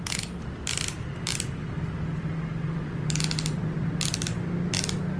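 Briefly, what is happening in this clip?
Plastic twist-up lip crayon being twisted.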